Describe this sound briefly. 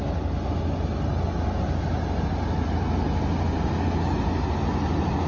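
Diesel engines running steadily: a tractor's engine up close and a Green Gold combine harvester working its way in, the combined sound slowly growing louder as the combine comes alongside.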